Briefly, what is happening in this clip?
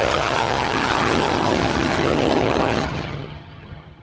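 Eurofighter Typhoon's twin EJ200 turbofan engines.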